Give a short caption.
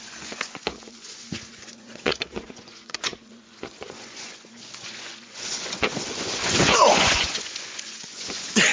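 Footsteps crashing through dense, thorny riverside brush, with twigs snapping and branches brushing past clothing in scattered sharp cracks.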